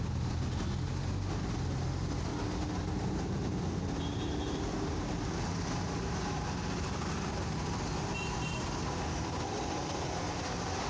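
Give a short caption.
Steady traffic and engine noise heard from a scooter riding through city streets, with vehicle horns tooting briefly several times.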